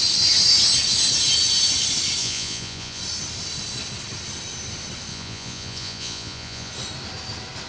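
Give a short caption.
Loaded Union Pacific coal train hopper cars rolling past at close range, their steel wheels squealing high-pitched on the rails.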